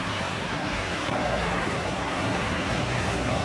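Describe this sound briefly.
Steady road traffic: cars and motorcycles passing on a busy street, a continuous rush that swells and eases gently.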